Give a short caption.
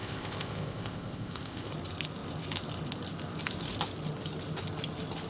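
Dried turkey berries (sundakkai vathal) frying in hot sesame oil in a kadai: a steady sizzle with sharp crackles and pops.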